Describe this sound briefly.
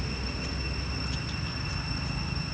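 Steady outdoor background: a constant high-pitched whine over a low rumble, with a few faint clicks and no monkey calls standing out.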